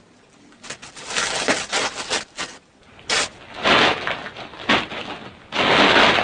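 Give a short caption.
Plastic courier mailer bag being torn open and handled.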